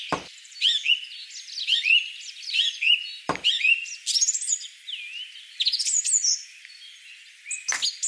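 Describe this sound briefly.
Many small birds chirping and trilling steadily.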